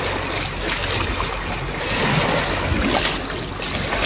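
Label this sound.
water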